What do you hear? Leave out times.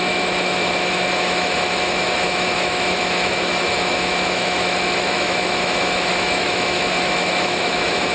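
Battery-powered RC plane's electric motor and propeller heard from on board, a steady whine over heavy wind rush.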